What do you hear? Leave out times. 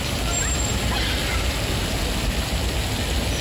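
Steady outdoor ambience by a pond, a hiss with a low rumble, with a few short, faint calls scattered through it.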